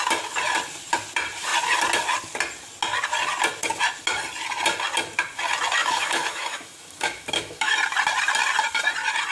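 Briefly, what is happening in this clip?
A metal ladle scraping and clinking against a steel pan as eggs frying in oil are stirred and broken up, over the sizzle of the hot oil.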